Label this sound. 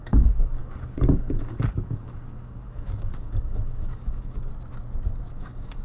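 spray can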